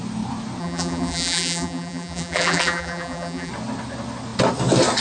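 Light handling noises as wire arms sheathed in plastic tubing are fitted onto the candelabra's central pole: a brief soft rustle about a second in, then two quick pairs of sharp clicks and knocks, one near the middle and one near the end.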